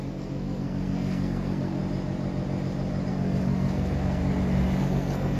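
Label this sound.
machine hum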